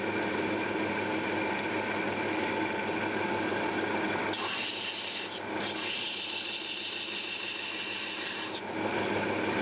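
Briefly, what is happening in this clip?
Small electric belt sander running steadily.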